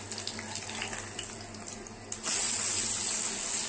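Ghee sizzling under a wheat-flour banana pancake in a frying pan. About two and a half seconds in, the sizzle turns suddenly louder as the pancake is flipped and its raw side lands in the hot ghee.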